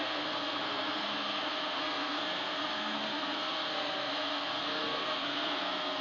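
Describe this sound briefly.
Epilog Mini 24 CO2 laser cutter running while it cuts 3 mm wood: a steady fan-like whir from the machine.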